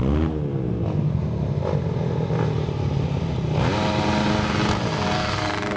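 Off-road dirt bikes riding past one after another, engines revving, each engine's pitch dropping as it goes by. A second, louder pass comes about three and a half seconds in as two bikes approach together.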